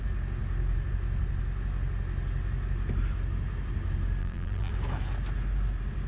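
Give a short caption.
Steady low rumble of a car's engine and road noise heard from inside the cabin.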